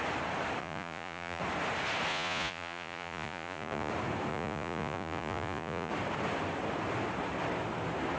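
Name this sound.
waterfall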